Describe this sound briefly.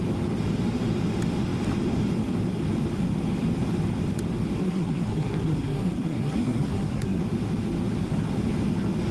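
Steady low rumble of a Boeing 737-800's CFM56-7B engines and airflow heard inside the rear cabin on final approach.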